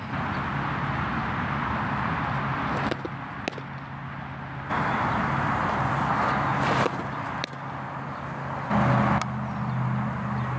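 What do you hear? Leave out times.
Steady outdoor background noise with a low engine hum, broken several times by sharp pops of a softball smacking into a catcher's mitt.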